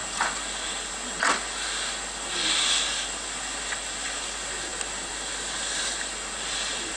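Low steady hiss with one short sharp click about one and a half seconds in, from a desktop RAM module being pressed into its motherboard slot.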